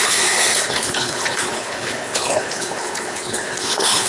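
A small chihuahua-type dog eating a piece of food from a hand: faint wet clicks and smacks of chewing and licking. A short rustle at the start and a slightly louder sound about four seconds in.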